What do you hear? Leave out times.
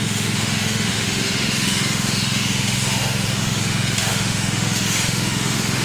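Small gasoline engine of a gold-drum trommel running steadily, with water splashing through the drum and classifier.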